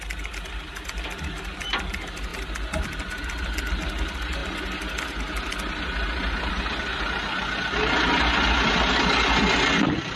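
Diesel engine of a Colt Diesel garbage truck running at low speed, a steady low rumble with light ticking. It grows louder from about seven and a half seconds in as the truck drives off.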